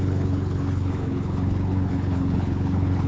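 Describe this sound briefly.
Roller lawn mower's engine running steadily while mowing, holding an even speed throughout.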